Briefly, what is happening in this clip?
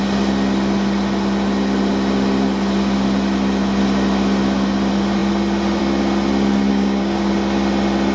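Cessna 172's piston engine and propeller droning steadily in flight, a constant hum with no change in power.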